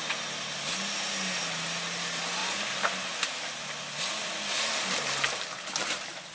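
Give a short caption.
Jeep Wrangler YJ engine running at low speed while rock crawling, repeatedly revving up and easing off as the tires work over rocks. Scattered knocks and scrapes from the tires and underbody on the rocks.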